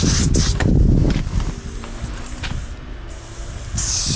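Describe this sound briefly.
Aerosol spray-paint can hissing in three bursts.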